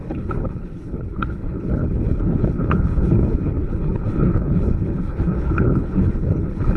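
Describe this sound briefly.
Wind buffeting the microphone of a bike-mounted camera and the steady rumble of a road bicycle climbing slowly, with scattered sharp clicks and ticks.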